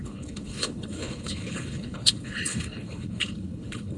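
A person chewing a mouthful of Mongolian beef, with a few faint, sharp clicks scattered through, over a low steady hum.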